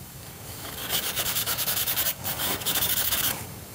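Compressed charcoal stick scratching on drawing paper in quick, short hatching strokes, several a second, starting about a second in. The loudest run of strokes comes near the end.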